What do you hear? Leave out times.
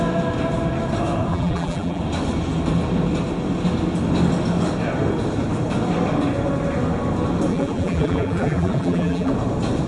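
Air-cooled V-twin cruiser motorcycle engine idling steadily, a low uneven rumble.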